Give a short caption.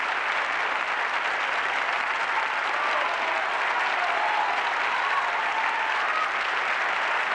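Large studio audience applauding, a steady, unbroken round of clapping.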